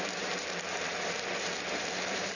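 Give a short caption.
Shielded metal arc (stick) welding: the electric arc crackles and sizzles steadily as the electrode burns along a horizontal joint, with a steady low hum underneath.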